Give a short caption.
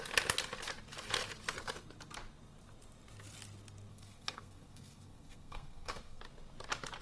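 Foil-lined plastic snack bag crinkling in several bursts as crispy seaweed sheets are taken out and handled.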